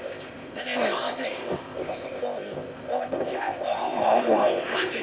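Speech: a man's voice talking, sparse at first and more continuous from about half a second in.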